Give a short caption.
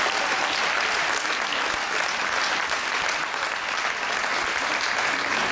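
Audience applauding steadily, with dense clapping throughout.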